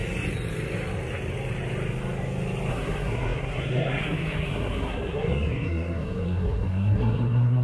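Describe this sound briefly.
A motor vehicle's engine running.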